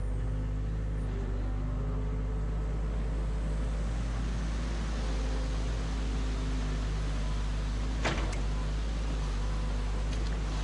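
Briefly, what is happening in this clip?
Excavator diesel engine running steadily, heard from the operator's cab.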